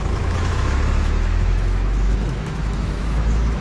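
Street traffic noise: a steady low rumble of motor vehicles with a hiss of road noise.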